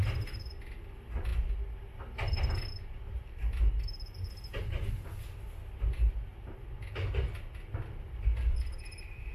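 Diesel railcar running along jointed single track: a steady low rumble, with the wheels knocking over the rail joints many times at uneven intervals.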